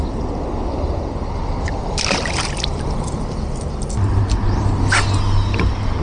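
A small spotted bass dropped back into the water with a splash about two seconds in, then a cast about four and a half seconds in, with line paying off the casting reel. A steady low motor hum sets in shortly before the cast.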